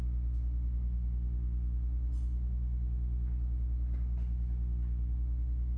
Soundscapes > Indoors
ac and roomate
Recording of the deep noise produced by the secret locked door in my apartment containing the AC unit and water heater. My roommate was doing some chores in the background, adding an extra layer of noise.
ac, apartment, iphone